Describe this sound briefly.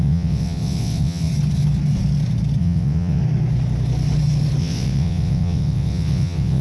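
Fishing boat's engines running steadily underway, a deep drone with the hiss of wind and water over it.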